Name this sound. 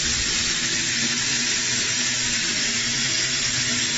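electric motor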